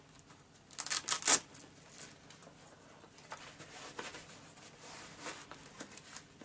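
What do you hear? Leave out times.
Hook-and-loop (Velcro) straps on leather motorcycle gloves being ripped open and fastened.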